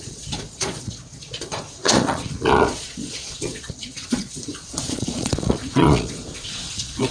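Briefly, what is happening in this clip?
Piglets, nearly a month old, grunting now and then.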